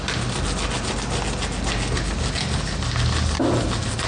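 Scraping and rubbing on a painted canvas as a ground is worked up, with a single knock about three and a half seconds in.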